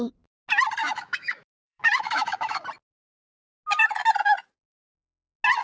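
Turkey gobbling: four rapid, rattling gobbles, each about a second long and about a second apart.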